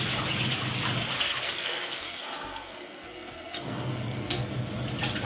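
Von twin-tub washing machine's wash-tub motor and pulsator churning water to mix in liquid detergent before the clothes go in, a steady motor hum under sloshing water. It stops for about two seconds partway through, then starts again.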